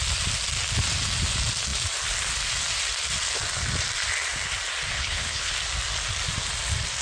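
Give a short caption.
Sirloin steaks sizzling as they fry in a pan over a wood-burning camp stove.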